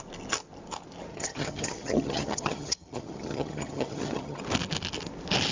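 Close-up crunching and chewing of crisp raw vegetables, with irregular sharp crunches throughout and a brief low hum about one and a half seconds in.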